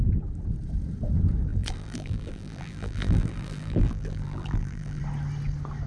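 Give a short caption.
Wind rumbling on the microphone aboard a small fishing boat.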